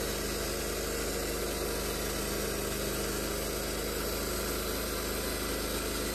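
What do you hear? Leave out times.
Gasoline-engined portable band sawmill running steadily, its band blade sawing lengthwise through a tulip poplar log as the head travels along it.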